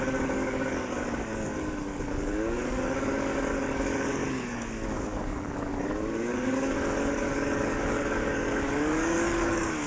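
Twin-cylinder two-stroke engine from a 1979 Arctic Cat El Tigre 5000 snowmobile, powering a go-kart under way, with the revs climbing and dropping back several times as the throttle is worked.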